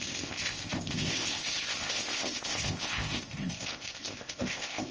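Paper and sticky notes rustling and being torn: a busy stream of quick crinkles and rips as pads of notes are pulled apart and flung about.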